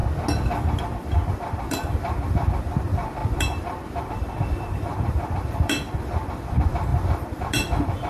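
Metal spoon clinking against a bowl about five times while ladling curry gravy, each clink briefly ringing, over a steady low rumble.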